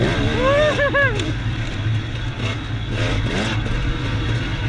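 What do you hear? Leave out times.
2017 Husqvarna TX 300's two-stroke single-cylinder engine revving up and down under a trail rider's throttle, with several rising and falling revs.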